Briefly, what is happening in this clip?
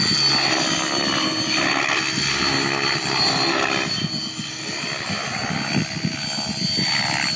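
Outrage Fusion 50 RC helicopter flying 3D aerobatics: the rotor blades and drivetrain whine and whoosh, rising and falling in pitch and loudness as the model loads its blades through each manoeuvre.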